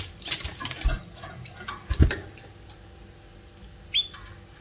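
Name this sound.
canary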